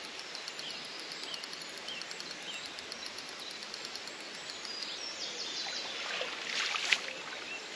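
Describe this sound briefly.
Songbirds chirping over the steady rush of river water.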